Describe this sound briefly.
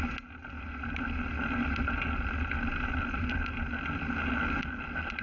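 Cyclocross bike ridden hard over grass and a muddy track: a steady, loud rumble of wind and tyre noise on the microphone, with many sharp rattles and knocks as the bike jolts over bumps.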